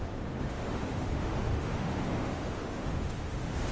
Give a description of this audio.
Le vent fort fait grincer la haie d'arbuste, des rafales sur l'herbe du jardin. The strong wind creaks the shrub hedge, bursts on the grass of the garden. April 2019. /Zoom h5 internal xy mic